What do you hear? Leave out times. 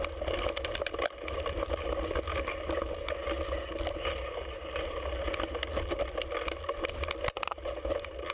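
Mountain bike descending a rough dirt trail, heard from a handlebar-mounted camera: a steady rush of wind and tyre noise with frequent rattles and knocks as the bike goes over bumps.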